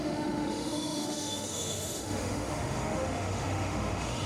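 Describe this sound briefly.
Steady workshop machinery running.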